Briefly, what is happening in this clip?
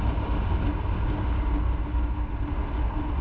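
Motorcycle engine running at a steady cruise, with a constant low rumble of wind on the microphone.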